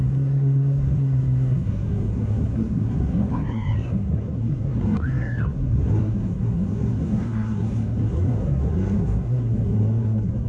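Jet ski engine running under way with wind and water rushing past, its pitch dipping and rising as the throttle changes. A young girl gives short, high squeals of delight about three and a half, five and a half and seven and a half seconds in.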